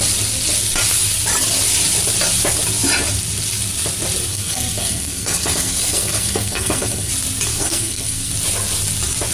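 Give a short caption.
Bitter gourd slices frying in oil in a black iron pan with a steady sizzle, as a spatula stirs and scrapes them. There are a few sharp knocks of the spatula on the pan.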